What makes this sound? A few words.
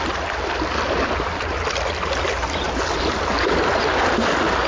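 waves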